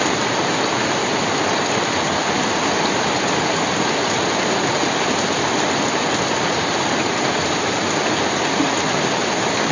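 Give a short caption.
Steady rain falling onto a plastic sheet, wood and puddled muddy ground.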